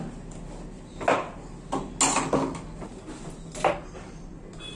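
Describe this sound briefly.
Irregular small clicks and knocks of pliers and metal parts being handled on a wall fan's motor.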